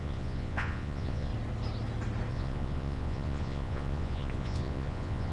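A steady low hum, with faint short bird chirps over it and one brief sharper sound about half a second in.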